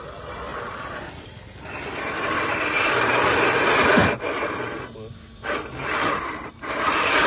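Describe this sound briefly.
1:10-scale RC rock crawlers' electric motors and geared drivetrains whirring in bursts as the trucks climb a loose dirt slope, tyres scrabbling in the soil.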